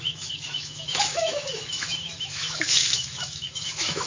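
Water splashing in short bursts, the two strongest about a second in and near three seconds in, over a steady low hum.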